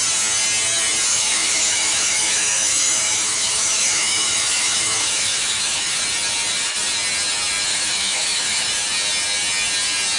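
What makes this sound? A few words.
angle grinder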